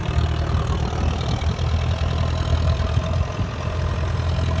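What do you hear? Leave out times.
The 99 hp Kubota diesel engine of a tracked micro drill rig running steadily at idle.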